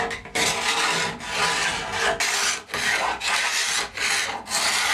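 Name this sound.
wood rasp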